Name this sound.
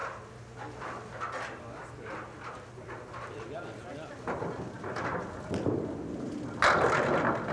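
bowling pins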